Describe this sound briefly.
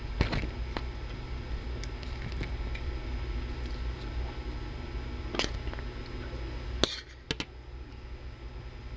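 Spoon and fork scraping and clinking on a ceramic plate of rice.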